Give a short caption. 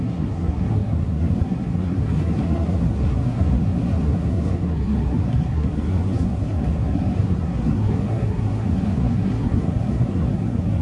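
Steady low rumble of cabin noise inside an Airbus A380-841 on approach: engine and airflow noise from its Rolls-Royce Trent 970 engines, even and unbroken.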